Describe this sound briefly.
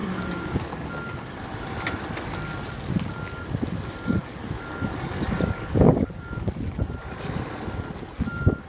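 A heavy truck's diesel engine running.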